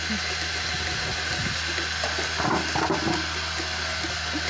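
Portable bucket milking machine running: a steady low hum from its vacuum pump with a constant hiss of air and milk drawn through the hoses into the canister. A brief louder burst of noise about two and a half seconds in.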